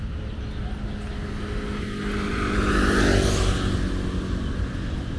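A motor vehicle passing on the road, rising to its loudest about two and a half seconds in and then fading, over a steady background hum of traffic.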